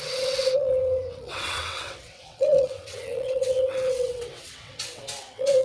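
White domestic dove (puter, the red-eyed white ringneck dove) cooing: long drawn-out coos, each swelling up briefly, held on one note and sagging at the end, one after another about every two and a half seconds, the third starting near the end.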